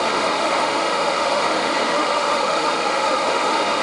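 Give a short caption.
Handheld gas torch burning with a steady hissing rush of flame while it heats brass parts for brazing.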